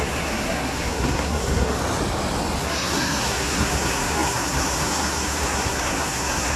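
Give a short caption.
Passenger boat's engine running with a steady low drone under the rushing of its churning wake, with wind on the microphone.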